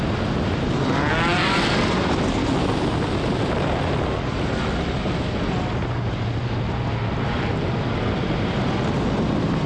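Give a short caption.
Four-cylinder race car engine running hard under load, its revs rising and falling through the corners, with wind buffeting the onboard microphone.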